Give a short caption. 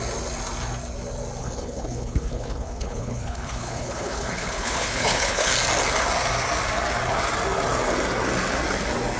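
Märklin Z-scale diesel locomotive running on the track with a short freight train.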